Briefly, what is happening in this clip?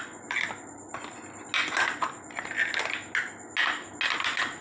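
Cooked mussel shells clinking against each other and a stainless steel bowl as the dish is handled.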